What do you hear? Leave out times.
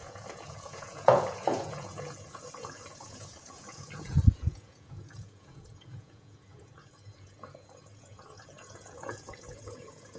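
Meat curry simmering in a covered pot on low heat.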